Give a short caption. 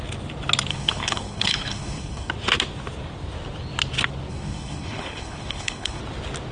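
Rustling of bedding and gear.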